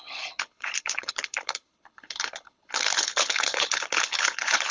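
Thick apple pie filling simmering in a pot, its bubbles popping and spitting as a rapid, irregular crackle of small ticks, scattered at first and dense over the last two seconds.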